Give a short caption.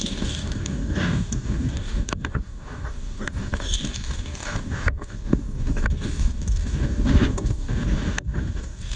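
Metal clinking and scraping of a ropes-course safety clip riding along a steel cable, with knocks from the suspended wooden bridge and a low rumble on the microphone.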